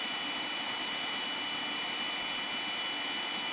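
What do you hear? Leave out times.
A motor starting up.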